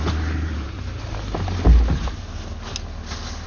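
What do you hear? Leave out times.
Life jackets and gear being handled and lifted out of a boat's storage locker: fabric rustling and small knocks.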